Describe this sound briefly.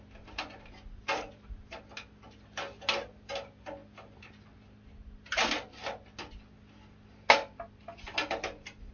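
Irregular clicks, taps and light metallic rattles of a thin metal I/O shield being pressed and snapped into the rear opening of a PC tower case, coming in short clusters.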